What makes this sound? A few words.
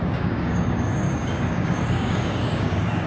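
horn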